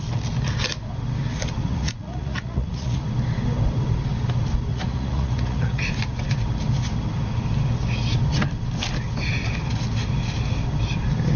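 Duct tape crackling and ripping as it is pulled off the roll and pressed onto a cardboard box frame, in short scattered bursts over a steady low rumble.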